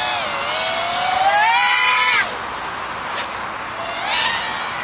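Eachine Twig 115 toothpick racing quad's 5200kv brushless motors whining. The pitch sags, then climbs steeply as the throttle is pushed and cuts off sharply about two and a half seconds in. A shorter, fainter rise in pitch comes near the end.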